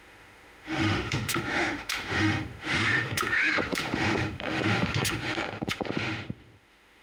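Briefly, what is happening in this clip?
Viper 650 robot arm moving in quick runs of motion, its drive noise mixed with sharp clicks of plastic poker chips being picked up and set onto stacks.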